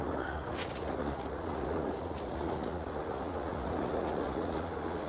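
Small sea waves washing steadily against shore rocks, with a low wind rumble on the microphone and a brief sharper splash about half a second in.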